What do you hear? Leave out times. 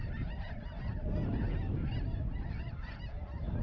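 Snow geese calling in a constant, many-voiced chorus of overlapping high honks.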